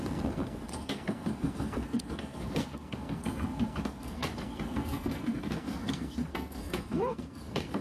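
Log flume lift-hill conveyor and its rollers clattering and rattling steadily as the boat is carried up the lift. A brief rising squeak comes about six and a half seconds in.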